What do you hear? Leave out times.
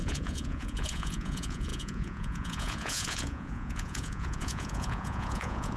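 20-inch trials bike ridden over rough ground: metallic jangling and rattling of the chain and parts, with sharp knocks of the wheels landing at irregular intervals, over a steady low rumble.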